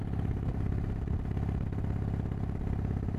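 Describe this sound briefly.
Harley-Davidson Softail's V-twin engine running steadily, heard through a microphone inside a full-face motorcycle helmet; the engine's ignition timing has been advanced.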